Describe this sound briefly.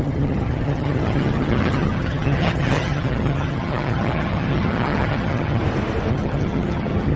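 Low rumble of a power-plant smokestack toppling in an explosive demolition.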